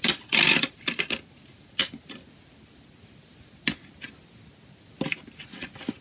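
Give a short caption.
Plastic CD jewel case being handled and opened: scattered sharp clicks and snaps of the case's hinge, lid and disc tray.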